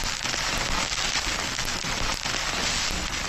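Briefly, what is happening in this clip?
Crackling: scattered sharp clicks at an uneven pace over a steady hiss, with a faint low hum underneath.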